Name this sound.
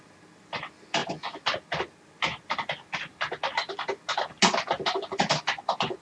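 clicks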